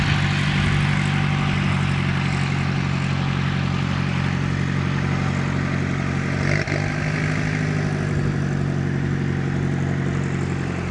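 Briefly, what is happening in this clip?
Eurocopter EC135 twin-turbine police helicopter lifting off and flying away: rotor and turbine noise, the high hiss strongest early and easing as it departs.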